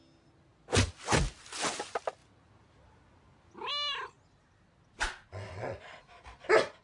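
A cat's single meow about three and a half seconds in, rising and then falling in pitch, with a few short thumps and knocks before and after it.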